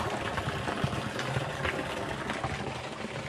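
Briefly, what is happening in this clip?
Swimming-pool water sloshing and trickling around people in the pool, with a steady low hum underneath.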